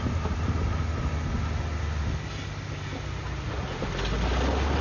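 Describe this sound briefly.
Heavy diesel earthmoving machinery at work: big engines running and revving up and down under load.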